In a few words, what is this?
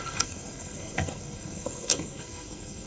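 spoon on glass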